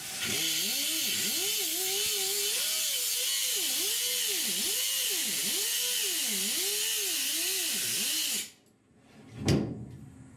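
A power tool runs for about nine seconds with a loud hiss, its tone rising and falling over and over, then cuts off suddenly. A few sharp knocks follow near the end.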